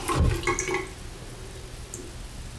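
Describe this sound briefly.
A resin 3D-printer vat being washed with dish soap in a bathroom sink: water sloshing and dripping with handling noise.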